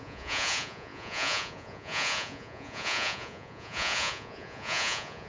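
Peanuts swishing and rattling in a round woven bamboo winnowing tray as it is tossed over and over to winnow off the husks, about seven swishes at a steady pace a little under a second apart.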